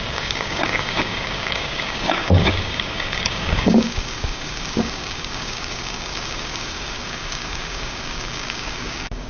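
Steady frying sizzle, with a few sharp clicks of tongs and utensils against a plate in the first half.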